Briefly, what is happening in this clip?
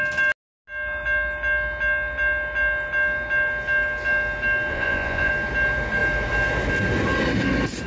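A train passes.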